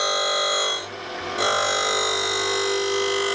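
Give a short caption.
Surface grinder wheel taking a light two-thou pass across a machine slide's top surface.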